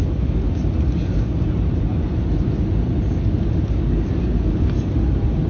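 Airliner cabin noise heard from a window seat during landing: a steady low rumble of engines and airflow as the jet comes down over the runway.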